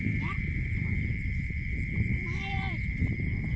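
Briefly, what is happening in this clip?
A steady, unbroken high-pitched chorus of night-calling frogs and insects in a wet field, over the low rumbling and sloshing of someone wading through mud and water with the phone close to the body.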